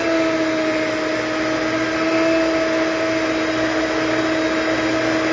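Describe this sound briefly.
Electric hand mixer running at a steady speed with a steady whine, its beaters churning a block of cream cheese to soften it.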